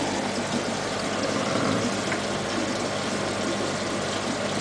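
Fish-tank pump running: a steady low hum under a constant rush of moving water.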